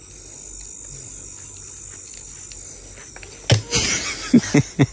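Crickets chirping in a steady high trill, then about three and a half seconds in a sharp knock followed by three quick thumps: handling noise as the handheld camera is moved.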